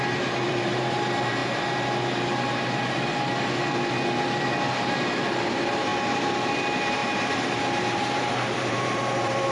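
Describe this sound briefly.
Kaeser AS 20 T rotary screw air compressor running: a steady mechanical drone with a few constant pitched tones and no change in level.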